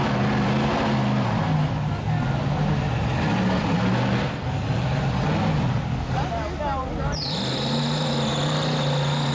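Rock bouncer buggy's engine revving hard in repeated bursts as it claws up a rocky hill, the pitch rising and falling. About seven seconds in, a high shrill whistle-like tone starts and holds.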